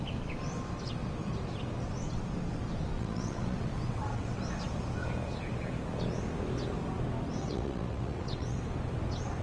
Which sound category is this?
Soundscapes > Urban